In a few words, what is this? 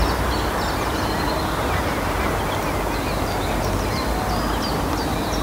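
songbird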